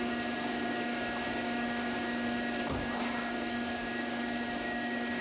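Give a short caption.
Steady electrical machine hum, with a handful of sharp knocks and clinks of metal tools on the cylinder head.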